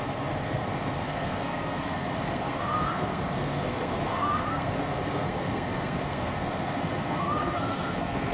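Three short rising siren whoops from an emergency vehicle, spaced a second or more apart, over a steady rumble of idling engines and traffic.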